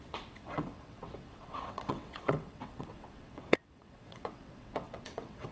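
Hard plastic body panels and push-in plastic fasteners on a Honda Pioneer 1000 being handled and fitted by hand: an uneven series of plastic clicks and knocks. One sharp click a little under four seconds in is the loudest.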